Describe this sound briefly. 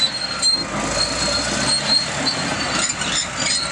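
Caterpillar D6R crawler dozer's diesel running as it tracks and turns on gravel, with a wavering whine over the engine.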